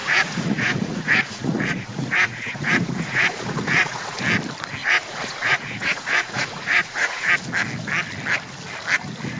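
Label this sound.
duck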